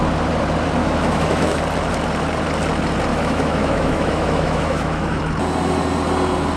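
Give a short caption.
Engines running steadily as a pickup truck pulls a Tennant ride-on street sweeper that has no traction on gravel.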